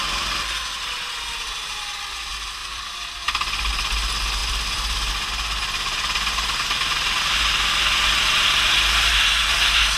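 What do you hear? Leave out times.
Go-kart engine heard from the kart's onboard camera, its revs rising and falling through the corners, with wind buffeting the microphone.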